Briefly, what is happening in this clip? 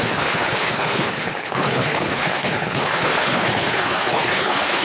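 Fireworks display in a dense, continuous barrage: aerial shells and crackers bursting one on top of another without a break, with loud crackling throughout.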